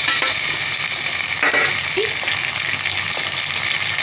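Sliced onions frying in hot oil in a metal pan, a steady sizzle, as ground green masala paste goes into the oil. A few light clicks of a spoon against the pan break through the sizzle.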